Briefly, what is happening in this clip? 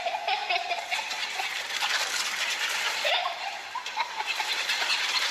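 Kitten and pug playing on a tile floor: a busy scrabbling patter throughout.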